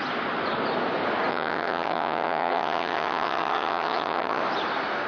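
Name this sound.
outdoor ambience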